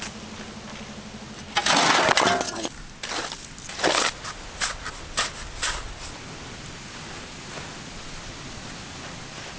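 Dry earth being scraped and scooped out of a shallow pit by hand with a flat stiff scoop, in rough crunching strokes. The longest and loudest scrape comes about one and a half seconds in, followed by a run of shorter, sharper scrapes.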